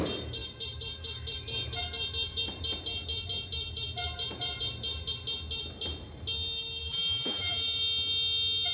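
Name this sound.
motorcycle horn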